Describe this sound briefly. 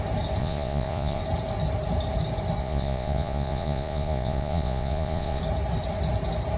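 Motor-driven potter's wheel running steadily, a constant mid-pitched whine over a low rumble.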